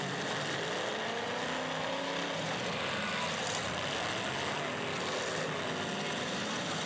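Engines of several demolition derby cars running and revving at once, their pitches rising and falling over one another in a steady, loud din.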